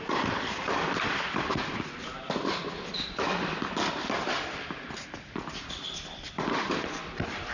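Tennis balls being struck by racquets and bouncing on an indoor court: sharp, echoing pops at irregular intervals, with two short high squeaks.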